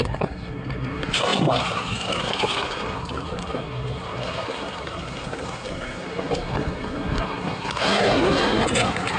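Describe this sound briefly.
Shallow water splashing and sloshing around wading legs and fins.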